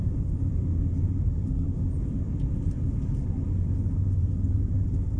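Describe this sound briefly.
Airbus A320neo's engines at takeoff thrust and the wheels rumbling over the runway during the takeoff roll, heard inside the cabin: a loud, steady, deep rumble.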